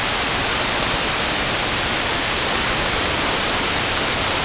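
Steady, even hiss of background room noise with no distinct sounds.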